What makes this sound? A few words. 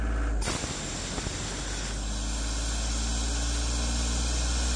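air compressor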